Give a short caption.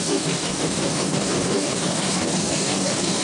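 Saddle-tank steam locomotive running, heard from its footplate: a steady, rapid beat of exhaust and running gear over rail noise.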